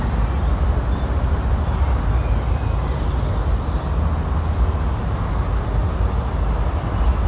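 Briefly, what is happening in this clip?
Open-field ambience: a steady low rumble under a soft even hiss.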